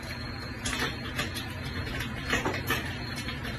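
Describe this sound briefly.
Crackling campfire sound from a bonfire video played back through the room's speakers: irregular sharp pops and snaps over a steady low hum.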